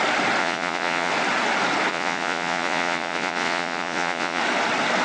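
Pilot Creek running in a steady rush, splashing through shallow chutes and small cascades over smooth rock slabs at University Falls.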